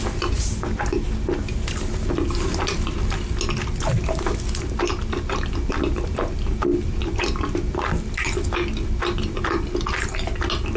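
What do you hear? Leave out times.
Close-miked wet chewing and mouth sounds of soft, sticky mochi: a dense run of small clicks and smacks over a steady low hum.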